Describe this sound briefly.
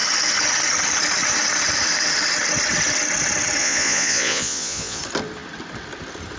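Large twist drill in a milling machine cutting through a thick metal shaft, giving a steady high-pitched squeal under heavy feed.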